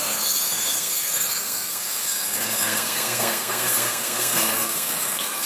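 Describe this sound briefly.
Steady machine-shop din from machinery running nearby: a continuous rasping, grinding noise with a faint high whine.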